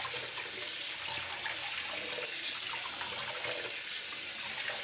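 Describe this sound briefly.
Boiled spaghetti and its cooking water poured from a pot into a stainless steel colander in a sink, with a couple of metal knocks.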